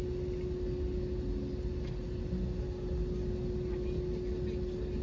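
Jet airliner cabin noise while taxiing: the engines run with a steady hum and one constant tone over a low rumble.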